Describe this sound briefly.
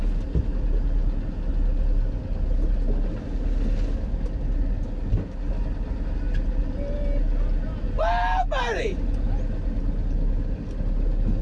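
Outboard motor running steadily at low speed, with a few short knocks on the boat.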